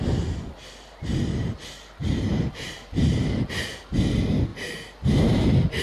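A man breathing heavily in loud, rhythmic breaths, about one a second.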